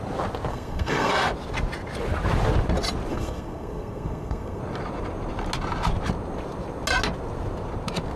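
Rubbing and scraping of handled objects, with a louder scrape about a second in, then two pairs of sharp knocks, the second pair loudest.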